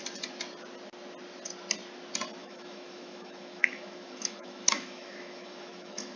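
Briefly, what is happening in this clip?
Computer keyboard keystrokes.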